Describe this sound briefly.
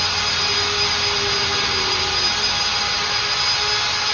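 A pneumatic buffing tool runs steadily against the rubber of a tractor inner tube, roughening it around the puncture for a patch.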